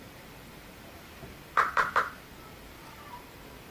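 Three quick light taps, about a fifth of a second apart, over faint room tone.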